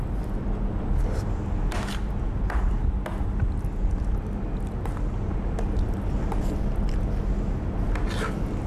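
Eating sounds from a big plate of curry rice: short scrapes and clinks of spoons on plates at irregular moments, a cluster about two seconds in and another near the end, over a steady low rumble.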